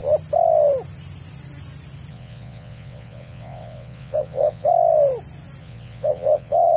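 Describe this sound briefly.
Spotted dove cooing.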